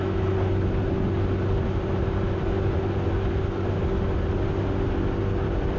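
Small tiller outboard motor running steadily at cruising speed, pushing an aluminium jon boat along under way.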